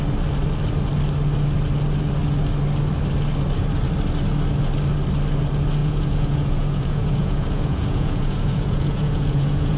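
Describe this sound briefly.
Steady drone of the jump plane's engines heard inside the cabin in flight.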